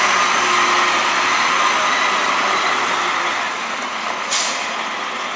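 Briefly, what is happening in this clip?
Heavy multi-axle military truck's diesel engine running as it manoeuvres.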